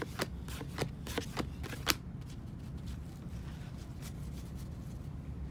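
Cardboard baseball cards being handled and flipped by hand: a quick run of papery flicks and taps in the first two seconds, the sharpest about two seconds in, then only faint occasional rustles.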